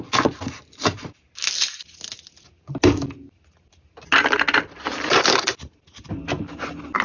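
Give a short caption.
Kitchen food-prep sounds.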